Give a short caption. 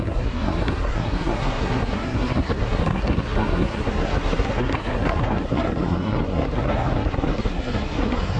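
BMW G 310 GS single-cylinder motorcycle engine running steadily under way, with wind rushing over the action camera's microphone.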